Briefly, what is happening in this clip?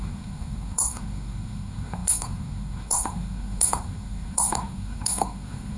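About a dozen sharp clicks from a 555-timer latch-switch board's tactile push button and the 5 V relay it toggles on each press, switching a mains bulb on and off.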